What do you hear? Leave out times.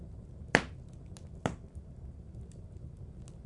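Fire crackling in a fireplace: irregular sharp pops and snaps over a steady low rumble of the flames.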